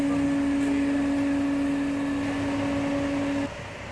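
A steady, even tone over a low background rumble, cutting off suddenly near the end.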